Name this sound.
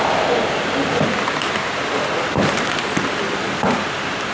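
hiss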